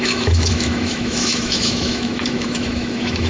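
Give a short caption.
Light clicks, ticks and scrapes of a pocket screwdriver working around the rubber dust boot of a brake caliper piston.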